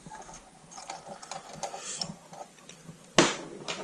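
Light ticking and scraping as the retaining nut on the wire-spool hub of a Parkside PSGS 120 A1 MIG welder is unscrewed by hand. There is one sharp knock about three and a half seconds in.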